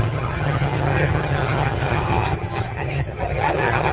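Infiniti FX35's V6 engine running low as the SUV rolls slowly past at walking pace, with people talking nearby, loudest near the end.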